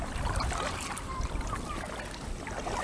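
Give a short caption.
Kayak paddle strokes dipping and splashing, with scattered sharp clicks.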